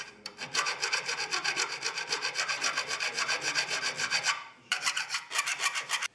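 Hand file scraping in repeated strokes along the edge of a 5 mm aluminium plate. It pauses briefly about four and a half seconds in, starts again for another second or so, then stops shortly before the end.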